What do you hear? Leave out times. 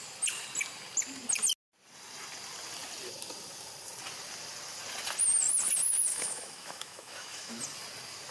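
Baby macaque giving short, high-pitched squeaking cries, scattered one after another.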